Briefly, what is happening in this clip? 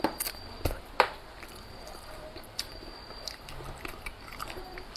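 Close-up mouth sounds of eating braised crucian carp with rice: soft chewing and lip smacks.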